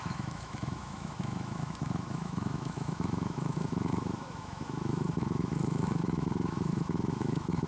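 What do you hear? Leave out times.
Domestic cat purring close up.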